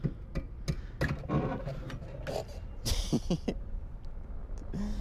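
Two-stroke outboard motor idling with a steady low rumble, just started in the water. Scattered sharp knocks and clanks, as the bow is freed from the trailer, and a brief rushing noise about two and a half seconds in.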